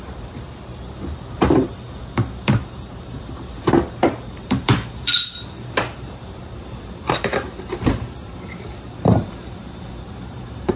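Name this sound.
metal pipe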